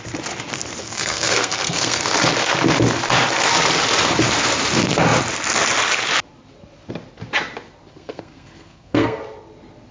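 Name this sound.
plastic wrap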